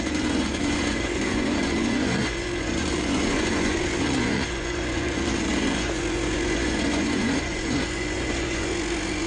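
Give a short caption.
1986 Kawasaki KDX200's single-cylinder two-stroke engine running under way, its note rising and falling over and over as the throttle is rolled on and off.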